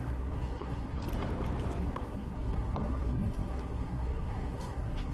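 Traffic and road noise while riding a Citi Bike along city streets: a steady rumble, a louder surge about a second in, then two sharp knocks a little later.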